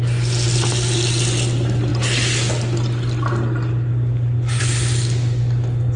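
Water running from a lever-handle faucet into a porcelain sink, the splashing coming and going in several surges, over a steady low hum.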